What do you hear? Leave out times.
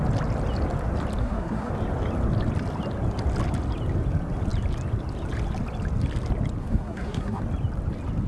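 Airbus A380 jet engines rumbling steadily, the sound slowly fading as the airliner moves away.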